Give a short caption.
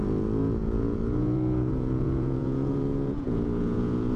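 Husqvarna 701 Supermoto's single-cylinder engine accelerating through the gears.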